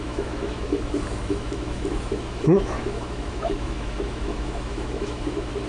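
Steady low background hum, broken once about two and a half seconds in by a man's short hummed 'mm'.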